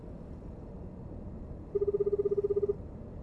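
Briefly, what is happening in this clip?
A phone call being placed: three short beeps as the number is entered.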